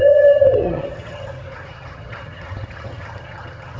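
A single voice letting out a loud, held cheer right after the ceremonial first pitch, lasting under a second and dropping in pitch as it ends, followed by faint crowd noise.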